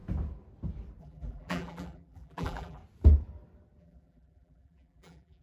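A series of clunks and knocks from hard parts being handled around an engine case in a hydraulic press. There are about five in the first three and a half seconds, the loudest a little past three seconds in, then two faint clicks near the end.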